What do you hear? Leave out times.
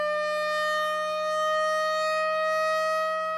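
Federal Signal Thunderbolt 1000 rotating outdoor warning siren sounding its monthly test.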